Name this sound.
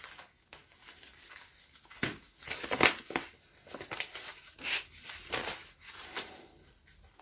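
paper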